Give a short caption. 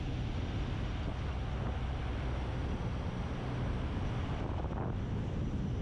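Wind rushing over the microphone of an action camera mounted on the outside of a moving car, over the steady low hum of the car's engine and tyres on the road.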